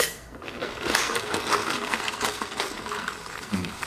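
Close-miked chewing of a mouthful of loaded carne asada fries: wet mouth clicks and smacks in a dense, irregular run, after a sharp noise right at the start, with a short low 'mm' near the end.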